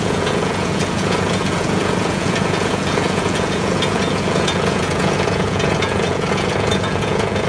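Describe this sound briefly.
Craftsman 24-inch MTD snow blower's engine running steadily. The owner believes the brass auger gear in its gearbox is stripped, so the engine runs without driving the augers.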